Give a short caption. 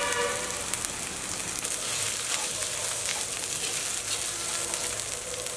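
Shallots and ginger-garlic paste sizzling steadily in hot oil in an iron pan, stirred now and then with a metal spatula.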